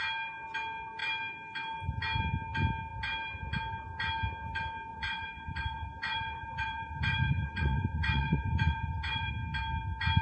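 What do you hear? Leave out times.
AŽD 71 level-crossing warning bell ringing in a steady, even rhythm while the crossing lights flash.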